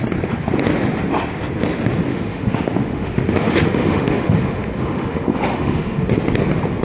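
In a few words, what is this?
firecrackers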